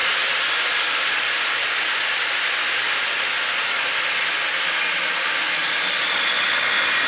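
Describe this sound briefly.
Homemade bucket grain mill running loud and steady, its electric motor spinning a brush-cutter blade inside a plastic bucket to chop dry corn kernels into grits.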